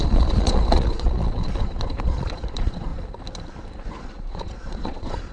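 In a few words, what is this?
mountain bike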